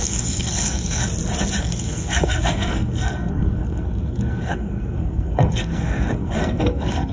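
Nylon spatula scraping across a nonstick frying pan as it works under a grilled cheese sandwich and turns it, over the frying of the margarine. One sharp knock a little before five and a half seconds in as the sandwich is turned over in the pan.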